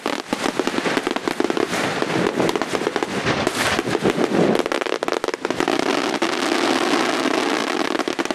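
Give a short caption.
Aerial fireworks display: a dense barrage of shell bursts, many sharp reports in quick succession over a continuous rumbling crackle.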